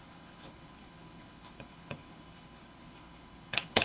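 Small metal XLR connector parts being handled: a few faint clicks, then a quick cluster of sharper clicks near the end as the pin insert is taken out of a bench vise.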